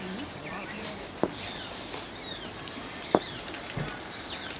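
Outdoor ambience: small birds chirping over a steady high-pitched insect drone, with a few sharp clicks about a second or two apart.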